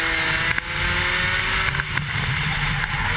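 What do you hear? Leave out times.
125cc two-stroke kart engine at racing speed, its pitch climbing along the straights and falling away sharply several times when the driver lifts for the corners. Heard from the driver's helmet, with a steady rush of wind over it.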